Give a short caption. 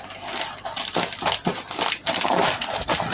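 Plastic film and bubble wrap crinkling and rustling as a wrapped parcel is cut open with scissors and unrolled by hand.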